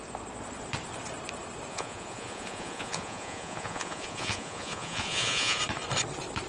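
Basketball bouncing on an outdoor court: single sharp thuds at uneven intervals, about one a second, with a short burst of hissing noise about four and a half seconds in.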